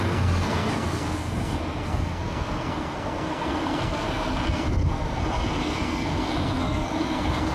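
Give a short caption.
Container freight train passing close by at speed: a loud, steady rumble of the wagons' wheels on the rails.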